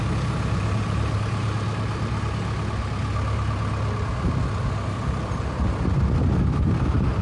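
Backhoe loader's diesel engine running steadily as the machine drives slowly, heard from a distance. Wind buffets the microphone in gusts from about five and a half seconds in.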